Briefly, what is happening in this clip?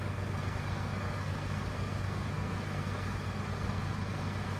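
Rebuilt Detroit Diesel 4-53 two-stroke diesel of a 1976 Clark 55B wheel loader running under throttle while the bucket is raised.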